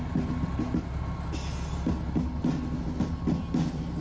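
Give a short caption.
Fire department ladder truck's diesel engine running as it rolls slowly past, a steady low rumble.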